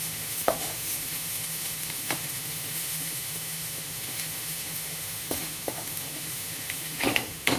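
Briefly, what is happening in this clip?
Chopped garlic sizzling in hot olive oil in a wok, stirred with a wooden spatula.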